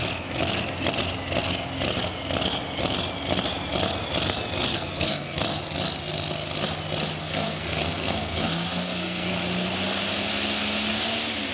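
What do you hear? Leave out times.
Turbocharged super stock pulling tractor engine revving in pulses at the line with a rising turbo whine.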